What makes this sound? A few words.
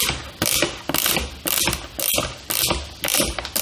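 screwdriver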